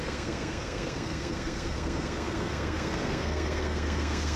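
Traffic on a rain-soaked road: a steady hiss of tyres on the wet surface, with a low engine rumble that builds from about halfway through as a vehicle draws near.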